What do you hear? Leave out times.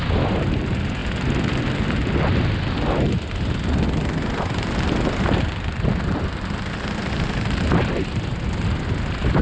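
Wind buffeting the camera's microphone during a descent under an open parachute canopy: a steady low wind noise broken by frequent irregular gusts.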